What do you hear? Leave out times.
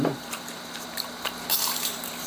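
Close-miked crunching, crackling and chewing as crisp deep-fried chicharong bulaklak (pork mesentery) is torn apart by hand and bitten, with many small sharp crackles throughout. A faint steady hum runs underneath.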